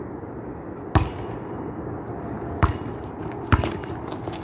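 A basketball bouncing on an asphalt court: four single sharp bounces about one to one and a half seconds apart.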